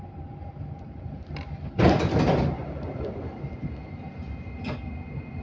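Dubai Metro train cabin humming steadily while standing, with a short loud rush of hissing noise about two seconds in that lasts under a second. Afterwards a faint steady high-pitched tone sounds over the hum.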